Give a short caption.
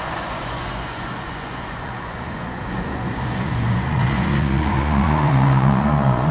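Steady hiss of rain.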